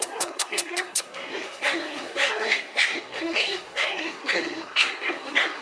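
Puppies yipping and barking in play: short high-pitched yips about two a second. It opens with a quick run of sharp clicks in the first second.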